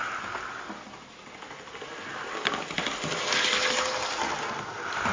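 Hornby OO gauge Class 87 model electric locomotive running on track, its motor whining and its wheels rattling. It fades as the train runs away, then builds again as it comes back toward the microphone near the end.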